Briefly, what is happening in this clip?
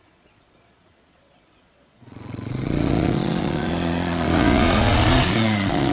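A few faint bird chirps over quiet.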